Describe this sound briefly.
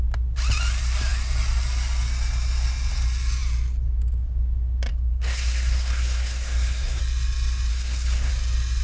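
Electric precision screwdriver whirring as it backs out the screws holding down a laptop's CPU heatsink.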